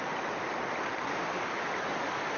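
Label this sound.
river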